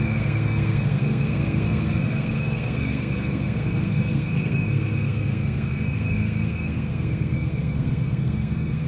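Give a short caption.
Riding lawn mower running steadily at mowing speed with its blades engaged: a constant engine hum with a steady high whine above it, slowly growing fainter as the mower drives away.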